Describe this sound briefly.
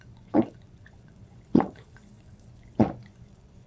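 Grape juice poured from a plastic bottle into a glass.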